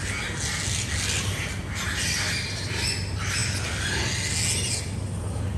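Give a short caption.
Sow and piglets in a pen.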